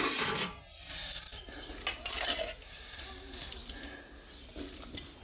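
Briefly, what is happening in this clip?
Steel kitchen utensils clattering and clinking.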